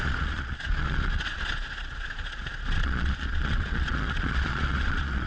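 Strong wind buffeting the microphone in a steady rumble, with the nylon tent flysheet rustling as its poles are worked loose.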